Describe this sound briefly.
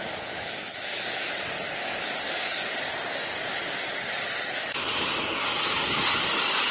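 Handheld butane torch burning with a steady hissing flame as it chars small wooden squares black.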